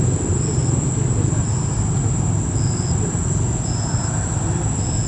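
Insects trilling in one steady high-pitched drone, with a shorter note repeating about once a second.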